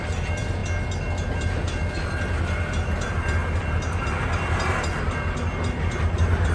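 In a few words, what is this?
diesel locomotive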